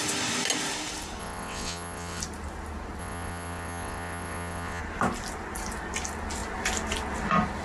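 Wooden spoon stirring cooked Swiss chard and chicken in a nonstick frying pan: faint wet stirring, with three sharp knocks of the spoon against the pan, one under a second in, one about five seconds in, and the loudest near the end.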